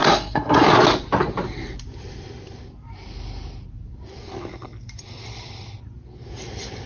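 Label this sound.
metal hardware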